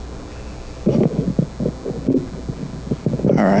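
Handling noise from a handheld microphone as it is picked up off a table and gripped: a run of irregular low thumps and rumbles starting about a second in, with one sharper knock midway. A man's voice starts just at the end.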